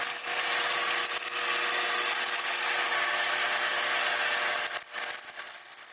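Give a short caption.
Microlux 7x14 mini lathe running with its spindle turning aluminium bar stock while a 17/64-inch drill in the tailstock chuck cuts a pilot hole: a steady motor tone over the hiss of the cut.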